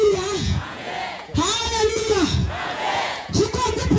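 A man shouting three long, drawn-out calls about a second and a half apart, with a crowd's voices and quieter voices in the gaps between them.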